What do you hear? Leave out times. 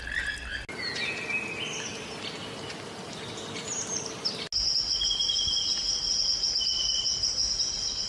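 Several unrelated nature recordings follow one another.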